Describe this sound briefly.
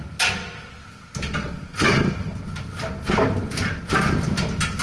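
Sheet-metal blower housing being wiggled and pushed back into an air handler cabinet, scraping and clunking against the metal, with a run of irregular knocks and rattles where it sticks and won't slide fully home.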